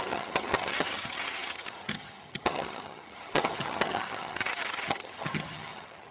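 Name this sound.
fireworks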